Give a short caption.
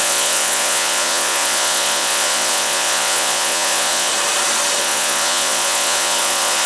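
Vacuum cleaner running steadily with a brush nozzle drawn through a dog's coat to suck up loose fur. A steady whine sits over rushing air.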